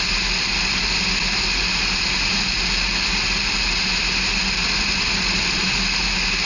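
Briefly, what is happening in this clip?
Cessna 210 Centurion's six-cylinder piston engine and propeller running steadily, a continuous drone with a few steady high tones over rushing airflow noise.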